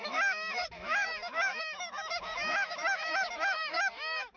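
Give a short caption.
Flock of Canada geese honking, a dense chorus of many overlapping calls that barely lets up.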